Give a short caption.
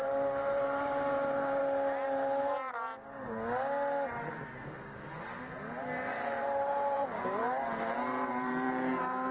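Snowmobile engine revving hard in deep powder snow, the pitch climbing and falling with the throttle.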